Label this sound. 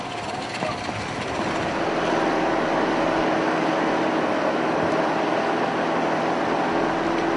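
outboard motor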